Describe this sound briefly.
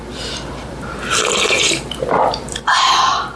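Close-miked mouth sounds of a person eating Korean street food.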